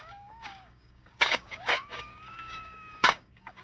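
A faint, muffled high-pitched cry: a short wavering call early on, a few sharp knocks, then one long held cry that ends with a sharp click near the end.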